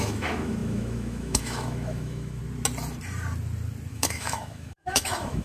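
Metal spatula knocking and scraping against a pan as chopped greens are stirred and fried, with sharp knocks spaced more than a second apart over a low steady hum.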